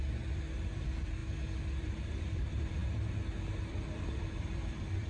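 Steady low rumble and hiss with a faint steady hum underneath.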